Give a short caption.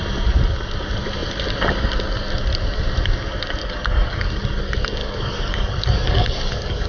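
Underwater sound picked up by a GoPro on a pole: irregular low thumps and rushing as the camera housing moves through the water, with scattered faint clicks and a steady low hum underneath.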